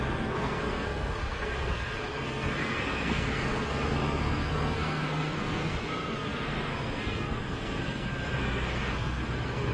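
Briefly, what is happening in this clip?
Open-top double-decker bus's diesel engine running under way, a low drone that strengthens in stretches, heard from the open upper deck with wind and road noise over it.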